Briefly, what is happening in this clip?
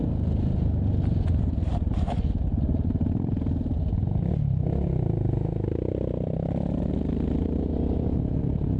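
Yamaha Raptor 700R ATV's single-cylinder four-stroke engine running under load on a dirt trail, revs rising and falling as it rides.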